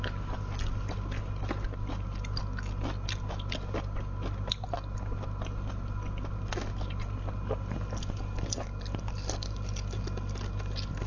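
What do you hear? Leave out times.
Close-miked eating of a marinated tiger prawn: wet chewing and biting with many small crackles as the shell and flesh are pulled apart by hand, over a steady low hum.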